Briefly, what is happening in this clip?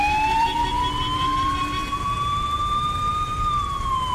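Ambulance siren wailing over a low traffic rumble.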